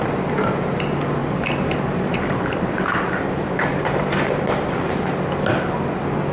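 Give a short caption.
Scattered light clicks and taps of small bottles and kitchen items being handled, a few louder knocks among them, over a faint steady low hum.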